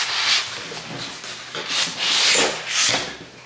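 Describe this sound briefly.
Cardboard shipping box being handled and opened.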